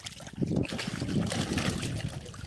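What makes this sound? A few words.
water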